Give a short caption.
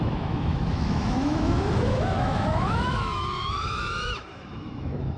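FPV racing quadcopter's motors whining, with wind rushing over the onboard camera's microphone.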